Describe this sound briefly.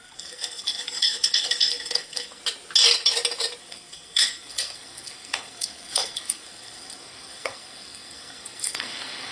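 Kitchen sounds while braising lotus root on a gas stove.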